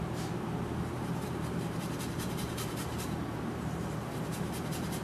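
A lime being zested against a grater: quick, light scraping strokes in two runs, the second shorter, over a steady low kitchen hum.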